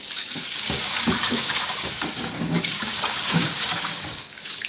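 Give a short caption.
Kitchen tap running into a stainless-steel bowl in a steel sink, water splashing and swishing as hands rub and rinse pieces of food in it.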